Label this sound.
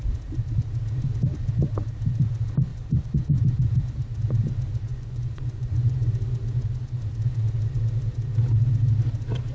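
barn owl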